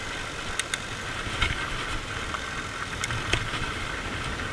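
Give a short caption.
Fat bike rolling along a dirt trail: the tyres run over the ground with a steady whirring hum and some rumble, and the bike rattles over bumps with a few sharp knocks.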